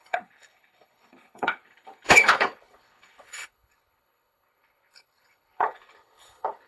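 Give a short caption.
Wooden scrap blocks handled on a wooden workbench: scattered knocks of wood on wood.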